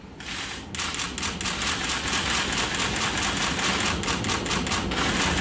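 Many camera shutters clicking in fast, overlapping bursts, a dense clatter that starts about half a second in.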